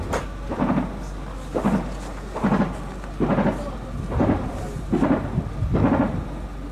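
Distant gunfire or blasts from the front line: a rapid, uneven series of heavy booming reports, roughly one or two a second, over a steady low hum, fading out near the end.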